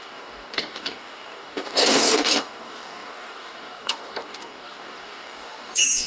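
Steel pliers working a circlip on a truck's upper ball joint: small metal clicks, a short scrape that is the loudest sound, then near the end a sharp metallic clink that rings briefly.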